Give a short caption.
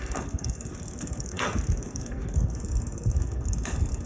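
Harbor Breeze ceiling fan running, its spinning blades pushing air that buffets the microphone as a low, uneven rumble.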